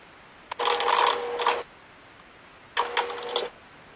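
Two quick bursts of typing on a computer keyboard: a run of rapid key clicks lasting about a second, starting just under a second in, then a shorter run near the end.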